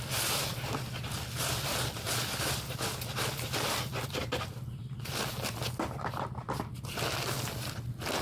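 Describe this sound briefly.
Lumps of hardened, set cement being pounded with a long-handled bar on a concrete floor.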